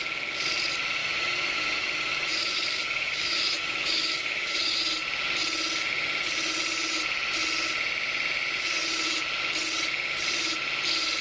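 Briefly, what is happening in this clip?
Burr King 960-272 belt grinder starting up.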